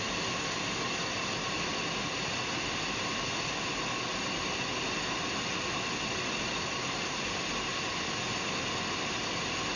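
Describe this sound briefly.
Steady cockpit noise of a Tornado GR4 in cruise flight: a constant rush of engine and airflow noise with faint steady whines, unchanging throughout.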